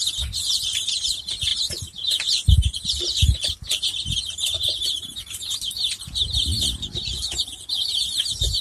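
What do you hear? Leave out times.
A flock of five-day-old desi chicks peeping continuously and densely, with occasional low clucks from the mother hen.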